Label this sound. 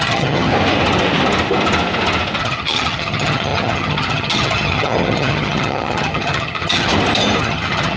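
tractor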